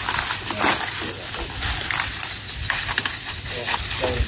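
Dry bamboo leaf litter rustling and crackling as a man pokes a stick through the undergrowth, with one sharp snap about a second in. A steady high-pitched whine runs underneath.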